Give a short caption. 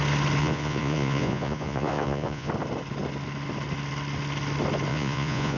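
Rotax 532 two-stroke aircraft engine running on a small plane and turning its propeller.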